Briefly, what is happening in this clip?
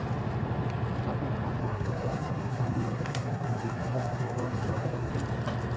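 A steady low hum with an even background noise throughout, broken by a few faint sharp clicks.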